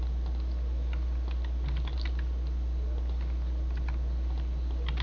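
Computer keyboard typing: scattered, faint keystrokes a few at a time, over a steady low hum.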